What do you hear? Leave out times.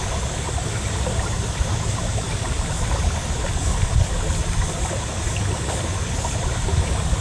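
Shallow stream flowing steadily over rocks, a constant rushing and trickling.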